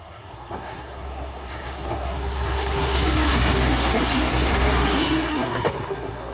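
SA134 diesel railcar passing slowly, its low engine rumble and wheel noise swelling to a peak about halfway and then fading as it moves away. A couple of sharp clicks of wheels over rail joints come early on the approach and again as it passes.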